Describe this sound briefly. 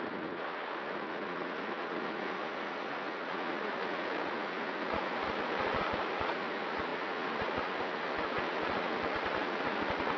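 Rushing airflow over the onboard camera's microphone of a Skua FPV flying wing in fast flight.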